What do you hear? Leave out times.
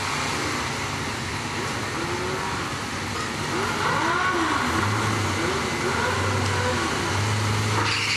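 Drag cars at the starting line, one of them a 1997 Camaro Z28 with a naturally aspirated LT1 V8. The engines idle and are blipped up and down.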